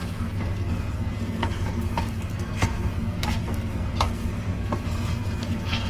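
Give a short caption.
A spatula stirring and scraping a thick batter of grated white radish and rice flour in a hot nonstick pan, with irregular short scrapes and sizzling as the mixture cooks, over a steady low hum.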